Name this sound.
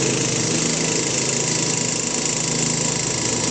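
lawn tractor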